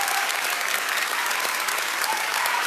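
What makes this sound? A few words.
audience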